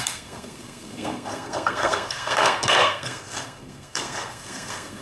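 Handling noise of a plastic smartphone dock and its power cable: a few sharp clicks as the plug is pushed into the socket, then rubbing and rustling of cable and casing, and another click about four seconds in.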